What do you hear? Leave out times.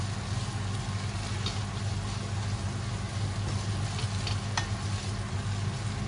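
Yellow noodles and rice vermicelli sizzling in a hot wok as they are tossed and mixed with two wooden spatulas, with a few light clicks of wood on the pan over a steady low hum.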